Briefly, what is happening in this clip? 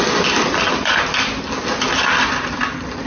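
Plastic snack bag crinkling and small hard pretzels rattling and clicking as they are poured from the bag into a plastic measuring cup.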